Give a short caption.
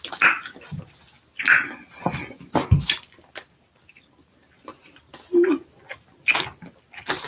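Scattered small handling and mouth noises: a clear plastic candy bag of sour rainbow belts crinkling as it is handled, along with chewing.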